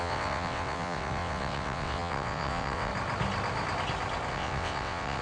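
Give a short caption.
Combine harvester engine and machinery running in a steady, loud din as it drives through the field cutting wheat; the din comes in suddenly as the machine appears.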